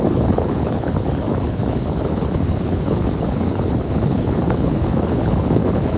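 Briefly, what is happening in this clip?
Electric ducted fan of a Freewing F-35 RC jet run up on the bench: a loud rushing blast with a whine that steps up in pitch as the throttle is raised.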